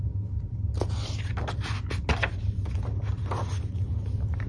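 Paper pages of a picture book being turned by hand: a few faint rustles and scrapes, from about half a second in to about three and a half seconds in, over a low steady hum.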